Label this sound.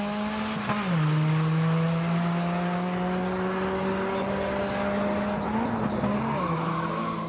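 race car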